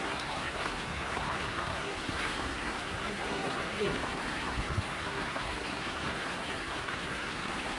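Steady rushing noise of running water, with a few faint knocks.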